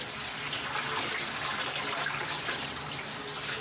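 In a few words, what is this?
water tap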